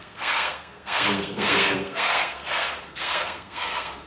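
A foam block rubbed back and forth over masking film laid on a flat sheet, pressing the mask down. It makes repeated short rubbing strokes, about two a second.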